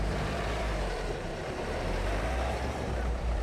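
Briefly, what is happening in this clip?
Car engine running hard under load, its revs shifting up and down, as the car is driven through deep snow.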